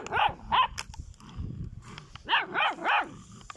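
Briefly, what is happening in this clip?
Caucasian shepherd puppies yapping with short, high barks in several quick bursts, with low growling between them as they wrestle in play.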